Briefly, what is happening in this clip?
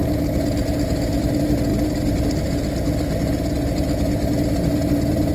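Suzuki DT40 two-stroke outboard motor running at a steady speed with an even, unchanging pitch as the boat moves along.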